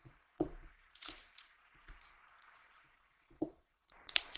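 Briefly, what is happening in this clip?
A silicone spatula pressing and smearing still-firm butter against a glass mixing bowl. Irregular soft knocks and clicks come as the spatula meets the glass.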